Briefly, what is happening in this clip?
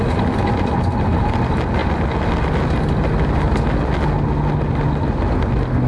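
Folk-race car's engine heard from inside the cabin, revving up and dropping back again and again through gear changes and corners, with scattered rattling knocks from the car on a gravel track.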